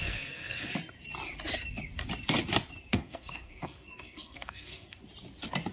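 Scuffling with scattered light knocks and taps as a German shepherd puppy and a Labrador move about on a woven cot, mouthing a piece of wood.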